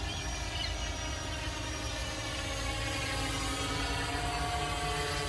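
Quadcopter drone flying overhead: its propellers and motors give a steady multi-tone hum and buzz that shifts slowly in pitch and grows a little louder as it comes nearer.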